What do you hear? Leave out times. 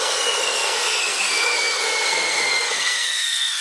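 Homemade jet engine running steadily, a high turbine whine over a loud rushing roar.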